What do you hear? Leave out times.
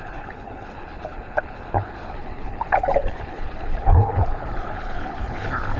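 Seawater sloshing and slapping against a GoPro Hero3's waterproof housing at the surface in the surf.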